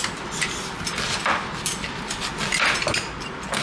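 Food-preparation clatter: kitchen knives tapping on plastic cutting boards as vegetables are diced, and a metal hand lime squeezer being worked. Three sharp clacks stand out, about a second apart, over lighter ticks and handling noise.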